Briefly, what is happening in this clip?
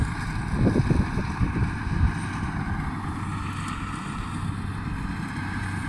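Wind buffeting the microphone in gusts over the steady drone of a rice combine harvester's engine working in the field.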